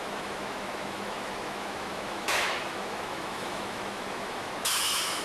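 A steady rushing hiss, broken twice by a short, hard gasp for breath from a lifter winded by a heavy set: once about two and a half seconds in, and again about four and a half seconds in, a little longer.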